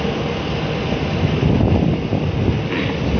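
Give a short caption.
Boat engine running steadily, with wind buffeting the microphone and water wash.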